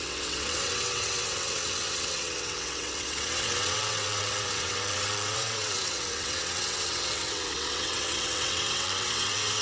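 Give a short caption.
Stihl two-stroke chainsaw running throughout while the chain smooths and shapes wood, its engine pitch rising and dipping again and again as the throttle is worked and the chain bites.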